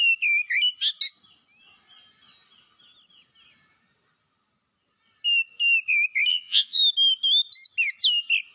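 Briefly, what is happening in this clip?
Male Oriental magpie-robin singing in full voice.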